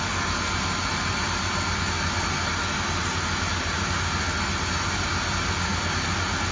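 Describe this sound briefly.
Small blower fan of an inflatable costume running steadily, a constant low hum with a faint whine.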